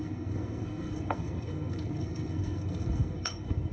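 A steady low rumble with two light clicks of kitchen utensils, one about a second in and one near the end.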